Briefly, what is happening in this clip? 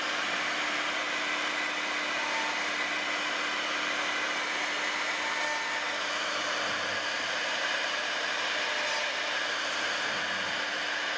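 CNC router spindle and bit cutting plywood: a steady, loud whir and rasp of the cutter in the wood.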